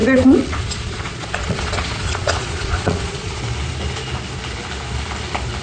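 Mixed vegetables sizzling steadily as they fry in oil, with a few sharp clicks and scrapes of a metal spoon against the steel mixer-grinder jar as the spice paste is scooped.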